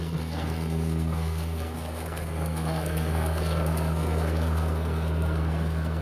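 Gauge 3 model train running past on garden-railway track: a steady low hum with wheels rumbling and lightly clicking over the rails.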